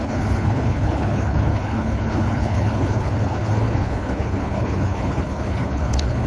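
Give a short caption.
Steady low hum of idling vehicles and street traffic.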